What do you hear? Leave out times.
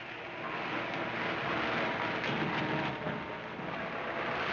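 Heavy, steady rumble of engines and surf that swells and eases.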